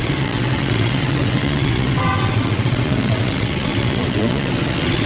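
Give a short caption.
Motorcycle engine running at walking pace, a steady low engine note.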